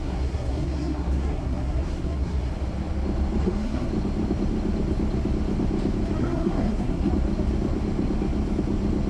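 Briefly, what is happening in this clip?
Caterpillar C13 ACERT diesel engine of a 2009 NABI 416.15 (40-SFW) transit bus, heard from the rear seat inside the bus, running with a steady low drone.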